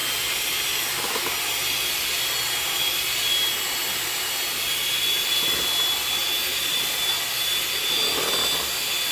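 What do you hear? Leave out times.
Old electric hand mixer running steadily, its beaters whipping raw eggs in a plastic bowl.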